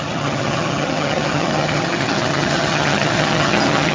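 Engine of a 1955 Chevrolet sedan running as the car approaches and pulls up, getting steadily louder.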